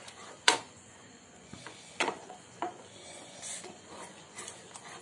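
A spatula stirring thick gravy in a pan, scraping and rubbing along the bottom, with three sharp knocks against the pan, the loudest about half a second in.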